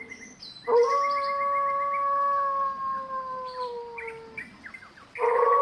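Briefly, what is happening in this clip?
Grey wolf howling: long, steady howls that slowly sink in pitch.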